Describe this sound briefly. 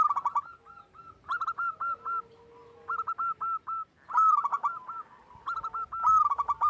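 Zebra dove (perkutut) singing.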